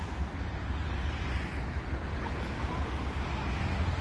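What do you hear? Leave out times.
Jet noise of a Boeing 737-800 passing low overhead on its landing approach.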